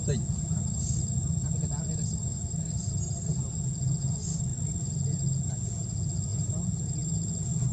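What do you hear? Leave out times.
Forest insects buzzing: a steady high-pitched drone with a softer, evenly repeating chirp beneath it, over a continuous low rumble.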